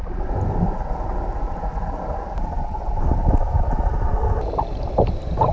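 Muffled underwater water noise picked up by a GoPro action camera below the surface while snorkeling: a dull, low rushing with the high sounds cut away. A sharp splash-like click as it goes under at the start, and a few louder strokes near the end.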